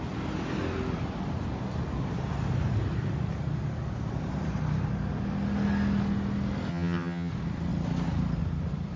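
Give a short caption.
Road traffic passing close by: a stream of motor scooters, cars and trucks, each going by in its own swell of engine and tyre noise.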